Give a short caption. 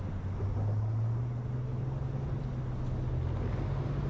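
Four-wheel-drive vehicle's engine running under load.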